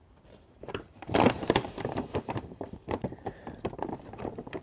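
Plastic-foil flameless heater bag (Adventure Menu) crinkling and rustling in the hands as its top is folded over and closed. The bag is quiet at first, then a run of sharp crinkles comes about a second in, loudest briefly, followed by more irregular crackling.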